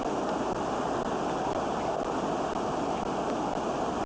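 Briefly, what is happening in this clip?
Sea surf breaking on a rocky shore: a steady wash of noise.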